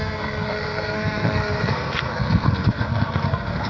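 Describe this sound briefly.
An RC plane's Sunnysky 2820 brushless electric motor is spinning an APC 10x7 propeller at low throttle while the plane taxis, giving a steady whine.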